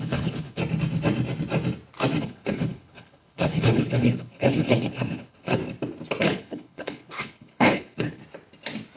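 Keyhole saw cutting through drywall by hand, a rasping back-and-forth of saw strokes. The strokes are longer at first and get shorter and quicker in the second half, stopping near the end.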